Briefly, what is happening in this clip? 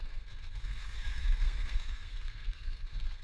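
Skis hissing over snow while wind buffets the camera microphone in a low rumble, swelling and easing with speed.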